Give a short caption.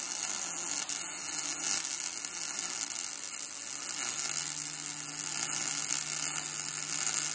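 Wire-feed (MIG) welding arc on steel bar.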